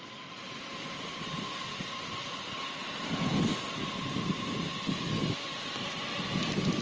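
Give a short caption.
Wind rushing over the microphone and tyre noise on a fast downhill run, with a faint steady whine.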